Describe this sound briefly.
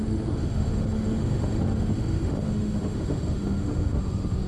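Twin electric motors and propellers of an FT Bronco foam RC plane, heard from its onboard camera with rushing air noise.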